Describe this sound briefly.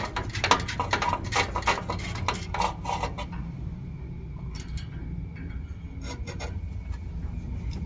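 Hand tools and metal fittings clicking and clinking irregularly as a boiler's faulty thermocouple is being removed from the gas valve.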